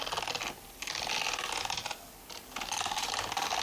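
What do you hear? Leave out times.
Typing on a computer keyboard: quick runs of keystrokes with short pauses between them.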